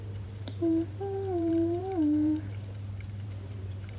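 A woman humming a short phrase of about three notes, starting about a second in and ending on a lower note, over a steady low background hum.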